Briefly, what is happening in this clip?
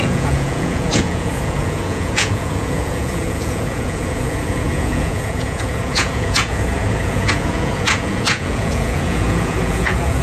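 A hammer striking the wooden frame of a fridge stand: about a dozen sharp blows in irregular groups, several coming in quick pairs, over a steady low background rumble.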